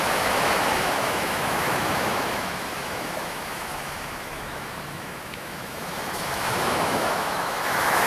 Jiayo, Ponso no Tao - In the beach
In the beach, Sound of the waves
Zoom H2n MS +XY
Lanyu Township, Taitung County, Taiwan